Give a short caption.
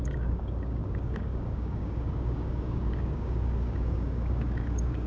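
Steady rolling rumble of riding a Segway Ninebot Max electric kick scooter over pavement.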